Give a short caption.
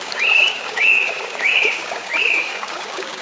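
Steady trickling of running water, with small birds chirping over it in short bursts.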